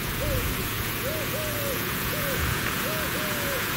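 A dove cooing a repeated three-note phrase, the middle note the longest, about every two seconds, faint over a steady outdoor background hiss.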